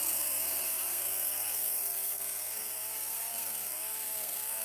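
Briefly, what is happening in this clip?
Gas-powered Ryobi chainsaw being cold-started.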